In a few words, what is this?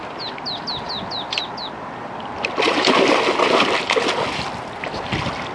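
water splash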